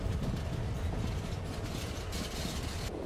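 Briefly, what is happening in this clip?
Alaska Railroad passenger train running on the track.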